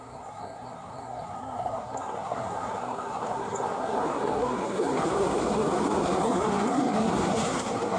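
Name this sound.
train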